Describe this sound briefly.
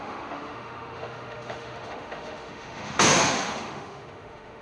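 Farm tractor engine running under working load, its pitch rising and falling.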